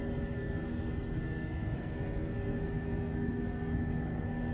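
Cabin noise inside an Airbus A321-200 climbing after takeoff: a steady drone of jet engines and airflow, with several steady whining tones over it.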